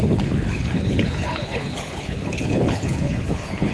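Voices of people strolling past, chattering over a steady low rumble.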